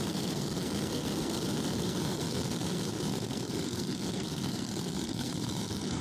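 Dense fireworks barrage: many bangs and crackles in quick succession, merging into one continuous loud din with no pause.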